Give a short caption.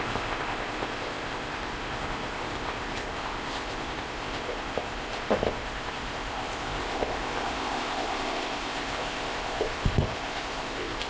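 Steady rain falling on a wet street, an even hiss, with a few sharp taps.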